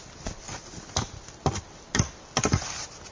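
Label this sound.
hatchet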